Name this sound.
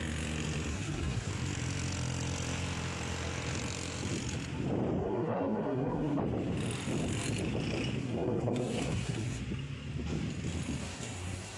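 traffic and wind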